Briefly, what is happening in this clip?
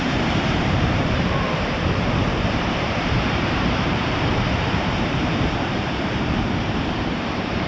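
Steady roar of a large waterfall and the rushing river below it, with some wind on the microphone.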